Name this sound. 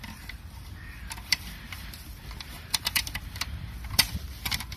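bicycle rack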